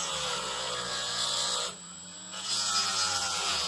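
Handheld rotary tool with a fine grinding bit grinding the head off a sewing-machine badge pin: a motor whine whose pitch sags and recovers as the bit bears on the metal, over a high grinding hiss. The grinding breaks off for about half a second near the middle, then starts again.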